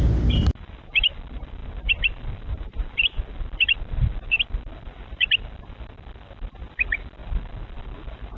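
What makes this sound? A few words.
bird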